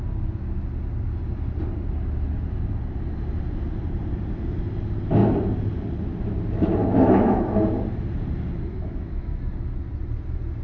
Le Mesnil-sous-Jumièges, France - Le Mesnil-sous-Jumièges ferry
The ferry crossing the Seine river, from Yville-Sur-Seine to Le Mesnil-sous-Jumièges. It's charging cars. Unfortunately, it's raining a lot.